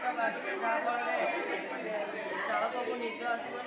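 Overlapping voices chattering in a large, echoing room.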